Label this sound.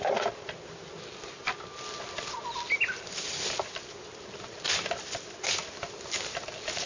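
footsteps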